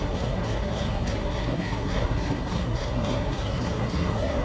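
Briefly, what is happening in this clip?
HBU20 diesel-electric locomotive running, heard from inside its cab: a steady engine drone with a whine that drifts slightly in pitch.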